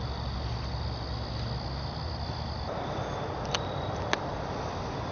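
Night insects trilling steadily over a low outdoor rumble. About three seconds in the background shifts, and two sharp clicks come about half a second apart as fishing gear is handled.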